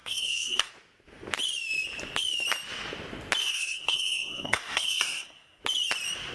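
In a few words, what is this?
firework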